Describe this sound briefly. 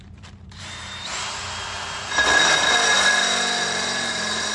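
Drill with a 9/16-inch bit boring through the steel lug holes of a brake rotor to enlarge them for 14 mm lug nuts. It starts softly.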